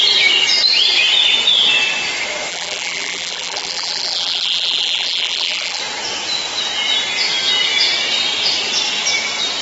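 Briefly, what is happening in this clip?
Several songbirds singing, short high phrases overlapping and repeating, over a faint steady background hiss.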